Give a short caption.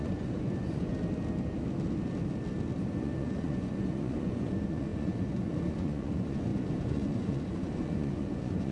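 Cabin noise of a Boeing 767-300 airliner climbing after takeoff: a steady rumble of jet engines and airflow heard from a window seat over the wing.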